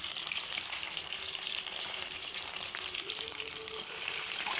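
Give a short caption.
Breaded chicken pieces frying in hot oil: a steady sizzle with many fine crackling pops.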